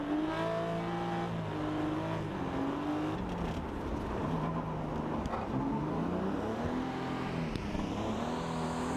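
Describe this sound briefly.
Toyota Supra's turbocharged 2JZ-GE straight-six, heard from inside the car as it drifts on ice, its revs rising and falling again several times as the throttle is worked through the slides.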